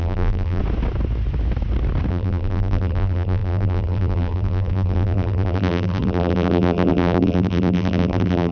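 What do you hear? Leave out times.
Heavy wind buffeting on the microphone with road and engine noise, from inside a car running flat out.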